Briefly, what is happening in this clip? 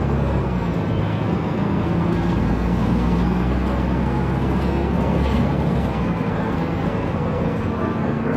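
Cabin noise of a BMC Procity city bus on the move: its Cummins ISB turbo-diesel engine and road noise run steadily.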